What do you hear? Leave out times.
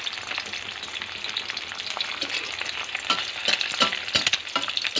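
An egg frying in hot oil in a steel wok: steady sizzling with many sharp spitting pops.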